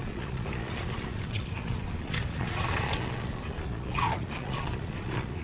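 People biting and chewing crispy fried chicken close to the microphone: scattered short crunches and mouth clicks over a quiet room.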